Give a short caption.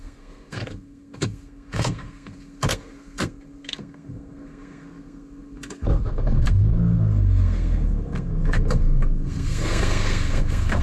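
Cabin of a 2020 Hyundai Sonata: a loud knock and several softer clicks over a faint steady hum.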